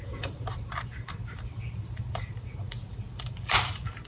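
Key-opened tin of luncheon meat being wound open: faint metal ticks and creaks as the twist-key rolls up the tin's scored strip, with one sharp click near the end.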